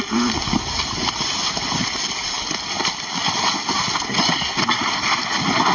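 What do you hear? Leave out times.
Scuffling footsteps, knocks and rustling in dry grass as several people lift and carry a sedated lion, with indistinct low voices.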